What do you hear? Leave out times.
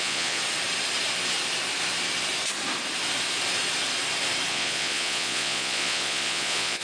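SNX nVision contour edgebander running while a locker door panel is fed along its edge: a steady hiss over a low hum, with a few light clicks.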